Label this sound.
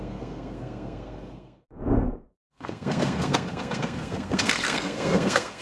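falling load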